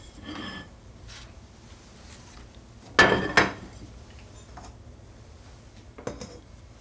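Kitchenware being handled on a countertop: scattered clinks and knocks, the loudest a quick double knock about three seconds in, with another pair near the end.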